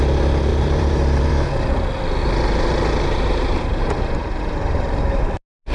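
Motorcycle engine running while riding, with wind and road noise. About a second in, the steady engine tone gives way to a rougher, noisier sound, and the audio cuts out briefly near the end.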